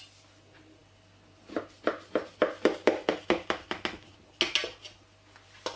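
Kitchen knife chopping down through stacked raw baklava pastry sheets in a metal baking tray. A quick run of about a dozen sharp ticks comes at three or four a second from about one and a half seconds in, followed by a couple of single ones.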